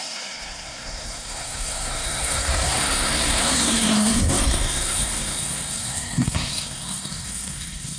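A model plane's engine ticks over with a wavering pitch. After a cut, a SpaceWalker RC model plane passes low: its engine and propeller grow louder to a peak about four seconds in, drop in pitch as it goes by, then fade.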